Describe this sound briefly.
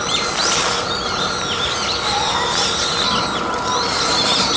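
Small birds chirping busily, many short high calls overlapping throughout, over steady outdoor background noise with a faint continuous hum.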